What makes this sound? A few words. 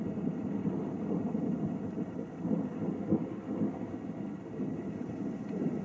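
thunder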